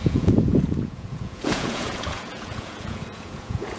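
A splash as a child jumps into a swimming pool wearing an inflatable ring, about one and a half seconds in, fading into water sloshing. Before it there is a low rumble.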